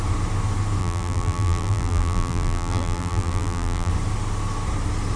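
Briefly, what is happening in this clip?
A steady low mechanical hum with a faint steady high tone over it, unchanging throughout.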